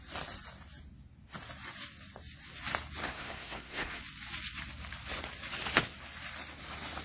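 Bubble wrap crinkling and crackling as it is pulled and peeled off by hand, with packing tape being torn away. There are many small crackles and a few sharper snaps, the loudest about six seconds in, and a short lull about a second in.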